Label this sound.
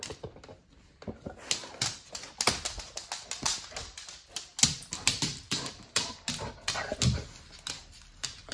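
dog claws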